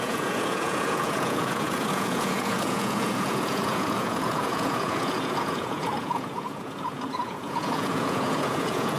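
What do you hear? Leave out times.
Tri-ang model railway train of vans running along the track, a steady rattle and clatter of small wheels over rail joints and points.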